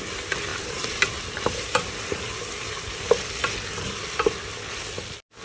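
Diced onion, carrot, potato and courgette sizzling in butter in a steel pot, stirred with a wooden spoon that taps against the pot now and then. The sound drops out for a split second near the end.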